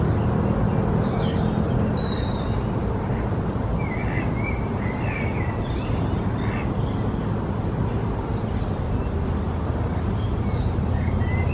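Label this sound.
bird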